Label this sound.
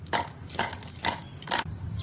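container shaking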